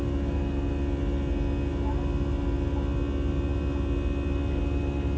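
Steady in-flight cabin noise of an Airbus A320: a low rumble of airflow and engines with a constant layered hum on top.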